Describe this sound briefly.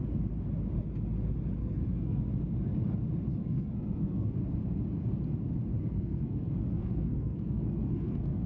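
Steady low rumble of jet engines and rushing airflow heard inside an airliner cabin, on the descent to landing with the flaps extended.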